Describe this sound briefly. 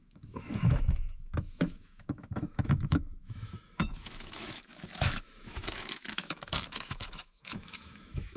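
Food being unpacked and set out by hand: a plastic tortilla bag crinkling, with repeated knocks and clatters as cans and a plastic egg carrier are put down.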